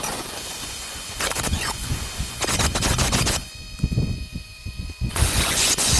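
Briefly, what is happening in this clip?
Angle grinder running.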